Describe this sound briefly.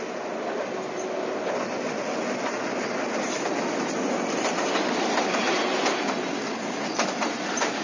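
Passenger express train running fast across a steel truss railway bridge. Its wheels clatter over the rail joints under a heavy rumble from the coaches.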